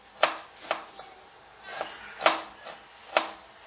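Kitchen knife chopping onion on a cutting board: sharp, unevenly spaced strikes about one a second.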